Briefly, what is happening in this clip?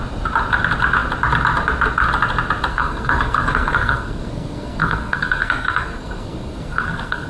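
Typing on a computer keyboard: irregular runs of quick keystrokes broken by short pauses.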